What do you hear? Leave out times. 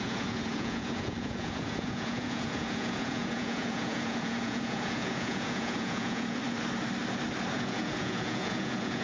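Trough beater running, its beater roll churning a trough of wet waste-paper pulp: a loud, steady mechanical din with a constant low hum.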